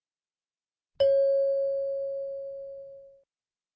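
A single chime struck once about a second in, ringing at one clear pitch and fading away over about two seconds: a cue tone in a recorded listening test, marking the end of the dialogue.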